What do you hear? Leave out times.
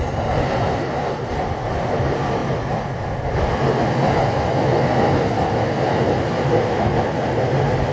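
Electric train running through the station, a steady rumble of wheels on rails.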